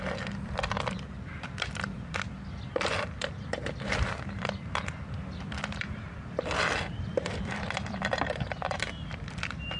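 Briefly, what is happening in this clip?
Small snails in their shells clattering and scraping against a frying pan as a spatula stirs them and scrapes them across the pan, in irregular sharp clicks and scrapes.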